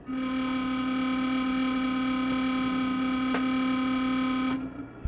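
Servo motor on a PID-controlled test rig buzzing with a steady pitched hum while the derivative gain is set very high; it stops about four and a half seconds in. A single sharp click sounds a little past halfway.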